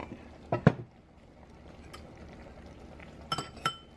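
A ceramic bowl of raw shrimp tipped out into a metal cooking pan: a few soft knocks as the bowl and shrimp meet the pan, the loudest just under a second in. Near the end, three sharp clinks with a short ring against the pan.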